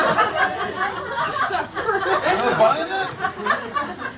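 A room full of people laughing and chuckling, with several voices talking over one another.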